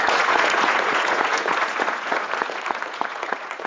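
A room full of people applauding, many hands clapping at once, loudest at first and gradually tapering off.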